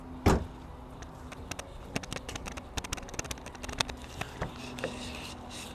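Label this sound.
car trunk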